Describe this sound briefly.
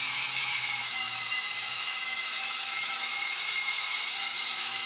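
FMA Direct Dragonfly 5 micro electric RC helicopter in flight: its electric motors and spinning rotors make a high, steady whine.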